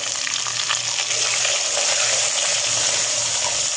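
Sliced onions sizzling in hot mustard oil with whole spices in a steel pot, a spatula stirring them. A steady frying hiss with a few faint scraping ticks in the first second.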